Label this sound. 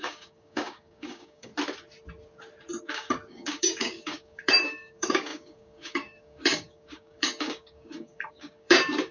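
cutlery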